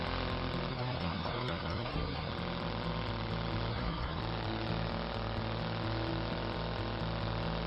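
A 13cc three-cylinder four-stroke glow-plug model radial engine running steadily with a propeller, its note changing slightly about two and a half seconds in.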